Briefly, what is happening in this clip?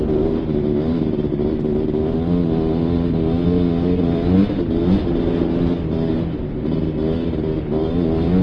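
Sport quad's two-stroke engine (a Suzuki LT500R Quadzilla) running hard at speed, its pitch rising and falling as the throttle is worked, with wind rumble on the helmet camera.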